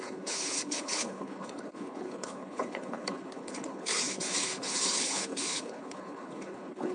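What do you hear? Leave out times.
Cordless power tool running in short bursts, undoing the bolts of a Toyota Hilux 2KD-FTV engine's timing belt tensioner.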